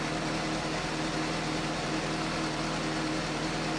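Suzuki GSX-S750's inline-four engine idling steadily on freshly fitted iridium spark plugs, running smooth and crisp.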